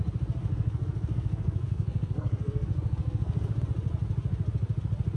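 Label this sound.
motorcycle engine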